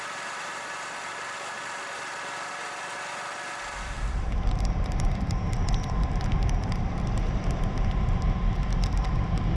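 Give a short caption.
Motorcycle engine running steadily at cruising speed, heard from the bike.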